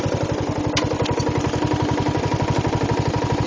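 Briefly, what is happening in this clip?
Craftsman riding lawn mower engine running steadily while the mower is driven over rough ground, with a rapid, even firing beat.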